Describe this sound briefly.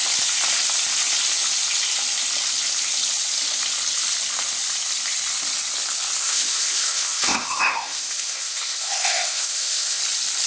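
Sliced onions sizzling in hot oil in a metal kadai, a steady frying hiss.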